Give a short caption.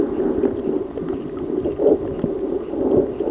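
Muffled underwater water noise heard through a camera's waterproof housing, swelling and fading in uneven surges.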